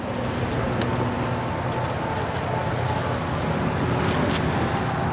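Power liftgate of a Dodge Grand Caravan opening, its drive motors giving a steady hum for several seconds.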